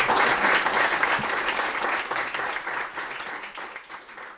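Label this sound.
applause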